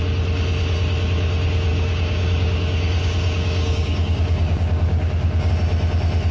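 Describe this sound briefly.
WDP4B diesel locomotive engine running steadily while the train stands.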